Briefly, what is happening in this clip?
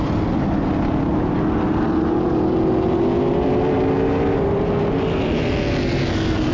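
Late model stock cars racing on a short oval track, their V8 engines running hard.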